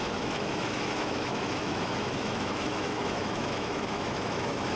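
A steady, loud rushing noise with no change and no gunshots.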